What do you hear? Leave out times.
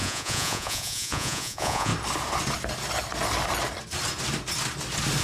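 Stainless steel cutlery (forks, spoons and knives) clinking and clattering without a break as it is sorted by hand from a pile on a steel counter and dropped into a cutlery rack. A steady low hum runs underneath.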